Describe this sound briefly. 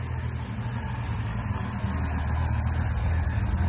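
Customised classic American muscle cars' engines running with a deep, steady rumble.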